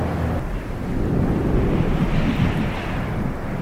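A steady rushing, wind-like noise over a low rumble, swelling a little past the middle.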